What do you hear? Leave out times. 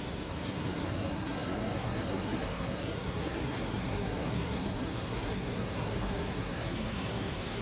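Waterfall cascades: water rushing steadily over tiered limestone steps into pools, a dense, even rush of noise.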